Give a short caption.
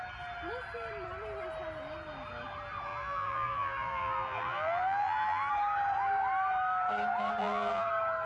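Emergency vehicle sirens sounding together as vehicles approach.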